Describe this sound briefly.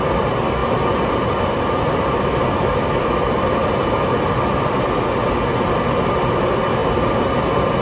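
Cessna 208 Grand Caravan's PT6A turboprop engine and propeller running steadily on approach to land, heard from inside the cockpit as a constant drone with a low hum.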